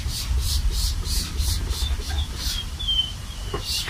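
Hand trigger spray bottle spritzing liquid onto plants: faint, quick repeated hissy puffs, about two or three a second.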